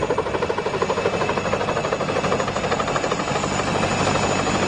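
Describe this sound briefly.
Light helicopter coming in to land close by, its rotor beating rapidly over a steady high whine.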